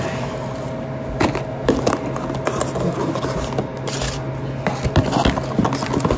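Kitchen dishes being handled: a glass dish and a plastic food-container lid clinking and knocking against each other and the counter. There is a cluster of sharp knocks about one and a half seconds in and another about four and a half seconds in, over a steady low hum.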